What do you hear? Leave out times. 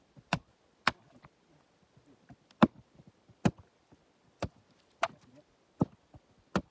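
Axe splitting a jarrah firewood round.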